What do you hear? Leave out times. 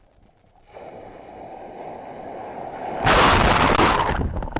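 Sea waves sloshing around a camera held at water level.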